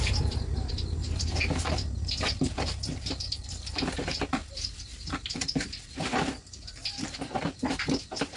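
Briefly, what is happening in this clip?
A hand mixing and kneading food in a plastic bowl: irregular soft squishes and light clicks and taps against the bowl.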